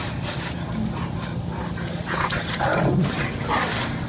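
Two Saint Bernards play-wrestling on dirt: quiet scuffling, with one short dog vocalization about three seconds in.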